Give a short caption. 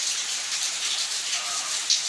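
Heavy rain falling steadily onto waterlogged ground: a dense, even hiss full of sharp individual drop hits.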